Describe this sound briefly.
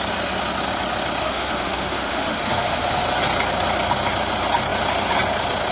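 DT-75 crawler tractor with a DZ-42 dozer blade, its diesel engine running steadily as it pushes through tall weeds, slowly fading as it moves away. A few brief knocks stand out.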